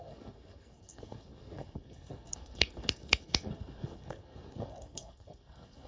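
A small dog shuffling and nosing about in a blanket on a bed, with soft rustling of the bedding and a quick run of four or five sharp clicks a little past the middle.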